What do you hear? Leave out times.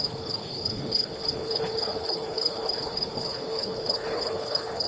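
Crickets and other insects calling in dry grass: a steady high-pitched trill with a rapid pulsing trill beneath it.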